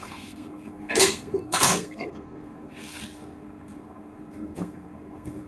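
A few brief rustling, scraping handling sounds from hands pressing strips of cookie dough together on a paper-covered mat, the loudest two about a second and a half and one and a half seconds in, over a faint steady hum.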